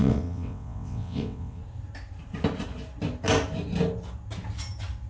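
Scattered clicks and knocks as the generator's fuel tank cap is twisted and taken off, with the loudest knock about three seconds in, over a low steady hum.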